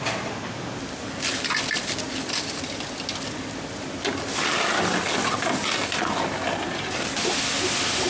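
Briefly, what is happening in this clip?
Dishes and metal utensils clinking and knocking now and then over a steady background.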